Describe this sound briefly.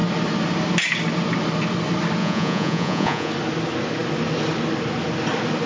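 Restaurant kitchen ambience: a steady mechanical hum, such as a ventilation fan, with a handful of sharp knocks and clinks of utensils and dishes scattered through.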